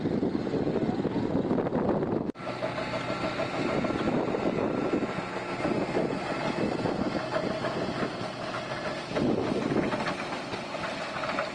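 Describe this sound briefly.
Claas Arion 410 tractor engine running under load as its front loader digs into and lifts manure.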